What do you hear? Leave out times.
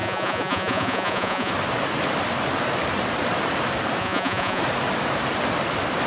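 Large waterfall: a loud, steady rush of falling water that does not change.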